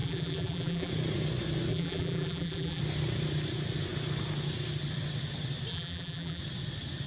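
A steady low motor rumble, slowly getting quieter, over a constant high hiss.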